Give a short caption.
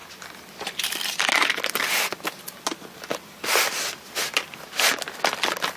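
Plastic pieces of a Mouse Trap board game being handled and fitted together: scattered clicks and light knocks.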